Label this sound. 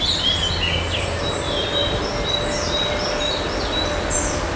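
birds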